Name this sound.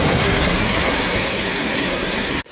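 ocean waves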